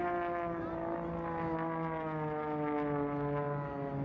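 Single-engine aerobatic propeller plane in flight: its engine and propeller make a steady pitched drone whose tone sinks slowly throughout.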